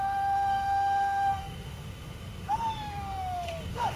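A bugle holding one long, steady high note that stops about one and a half seconds in, followed near the end by a second drawn-out tone that falls in pitch, as the guard stands on arms reversed in salute to the fallen.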